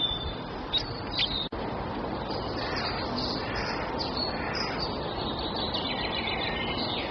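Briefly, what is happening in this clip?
Small songbirds chirping and calling in short, high, sharp notes over a steady background hiss.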